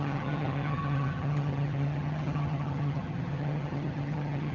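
Steady low drone under an even wash of background noise, with faint distant voices near the start: the ambience at a basketball court during a game.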